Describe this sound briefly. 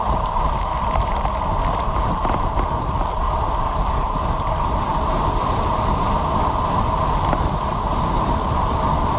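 Steady wind rush and road noise on a bicycle-mounted action camera riding at about 30 mph, with a steady hum from the tyres on the asphalt.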